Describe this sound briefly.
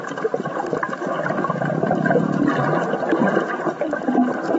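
Underwater ambience on a rocky reef: a constant fine crackling and clicking from small rocks rolling across the sea floor in the current and tide, over a low gurgling wash.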